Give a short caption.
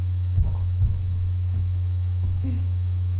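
Steady low electrical mains hum.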